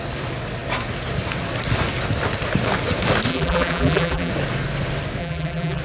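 Reining horse's hoofbeats on arena dirt as it moves off into a lope. The hoofbeats start about half a second in and grow quicker and louder, with the loudest around three and a half seconds in.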